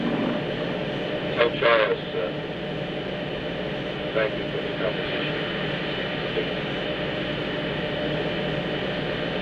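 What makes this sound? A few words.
radio static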